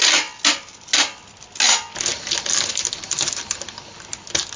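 Adhesive tape ripping off its roll in four short rasps over the first two seconds, followed by softer crinkling as the tape and plastic membrane are pressed onto a jar.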